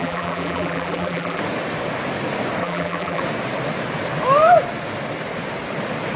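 A shallow, rocky river rushing steadily over stones in small rapids. About four and a half seconds in, a short shouted call rises and falls in pitch.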